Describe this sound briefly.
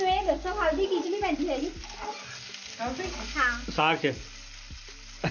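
Sliced onions sizzling in hot oil in a metal pan, stirred with a spatula.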